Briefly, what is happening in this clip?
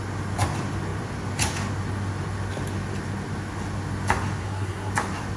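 Covered cooking pot on a gas stove.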